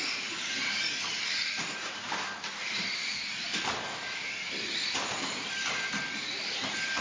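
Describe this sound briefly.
A pack of 1/12th-scale electric radio-controlled stock cars racing, their motors whining and rising and falling in pitch as they accelerate and slow, with frequent sharp knocks from cars hitting each other and the barriers.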